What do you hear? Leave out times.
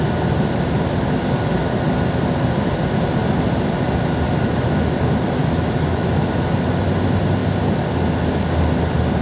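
Mercedes-Benz city bus standing still with its engine idling, heard from inside the cabin: a steady low hum under an even hiss, with a faint steady whine.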